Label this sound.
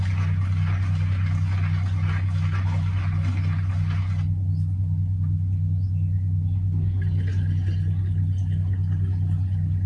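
pouring liquid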